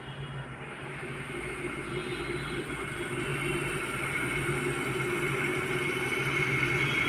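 Bajaj electric kettle heating water, its element working again: a steady rushing rumble with a low hum, growing gradually louder as the water nears the boil and small bubbles form on the bottom.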